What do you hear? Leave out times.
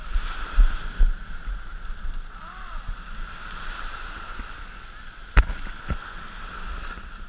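Gusty wind buffeting the action camera's microphone, with small waves washing up on the sand.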